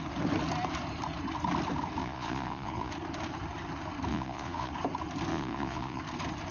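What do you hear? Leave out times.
A vehicle driving slowly over a rough dirt track, heard from inside the cab: a steady rumble of engine and tyres on gravel, with scattered knocks and rattles as it bumps along.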